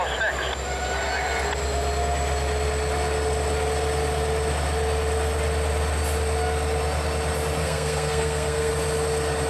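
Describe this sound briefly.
CSX EMD SD70MAC diesel-electric locomotive running as it moves an intermodal train: a deep steady engine rumble with a high-pitched whine on top.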